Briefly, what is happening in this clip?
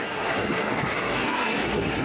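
Airbus A350-900's Rolls-Royce Trent XWB jet engines as the airliner passes low overhead on landing approach.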